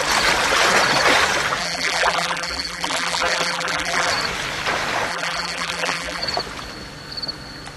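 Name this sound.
splashing water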